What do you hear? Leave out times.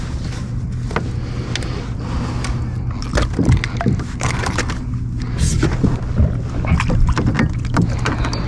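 Irregular knocks, clicks and rattles of a landed redfish and fishing gear being handled on a hard plastic kayak deck as the fish is clipped onto a stringer.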